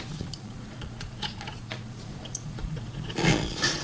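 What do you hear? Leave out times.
Hands handling a camera and an HDMI cable.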